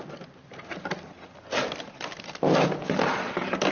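Fabric hook-and-loop straps ripped open and a plastic steam-cleaner floor brush lifted out of its moulded plastic carry case. The sound is rasping and crackling with plastic knocks, in two bouts, the longer one starting a little past halfway.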